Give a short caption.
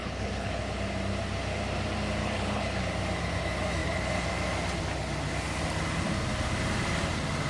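Small diesel trucks loaded with oil palm fruit bunches labour through deep mud. Their engines run steadily under load, and the pitch steps up and down several times as the drivers throttle and shift.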